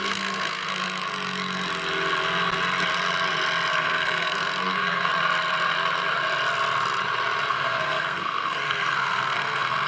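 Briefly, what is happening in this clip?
Small homemade DC-motor saw running steadily while its thin blade cuts letter shapes out of a PVC plate.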